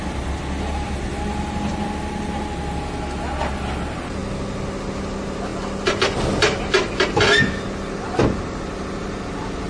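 Tata Hitachi EX200 crawler excavator's diesel engine running steadily as the machine crawls onto a low-bed trailer. About five and a half seconds in comes a quick run of loud metallic clanks from its steel tracks on the trailer, then one more clank a second later.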